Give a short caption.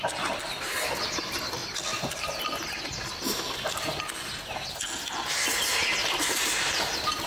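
Close-up eating sounds of thick Jiangxi rice noodles: wet chewing and lip smacking.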